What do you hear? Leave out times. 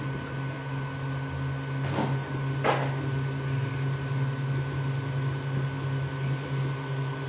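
Creality Ender 3 V2 3D printer printing: the stepper motors hum and buzz, changing as the bed and print head move, over a steady high fan whine and hiss.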